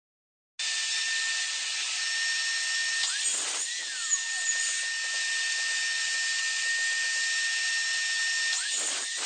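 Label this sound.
miter saw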